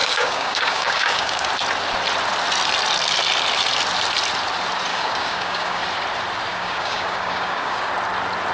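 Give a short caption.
Water from a garden hose running steadily into a Ford Model A radiator as it is filled for a flow test.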